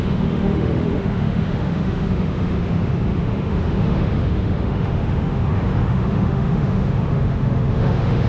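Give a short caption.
Steady city road traffic: cars and motorbikes passing continuously, a dense engine and tyre rumble that swells and eases as each vehicle goes by.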